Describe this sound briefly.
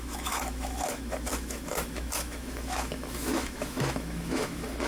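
Close-miked chewing and crunching of cookie- and snack-topped shaved ice in milk: a run of short crisp crunches and wet mouth sounds.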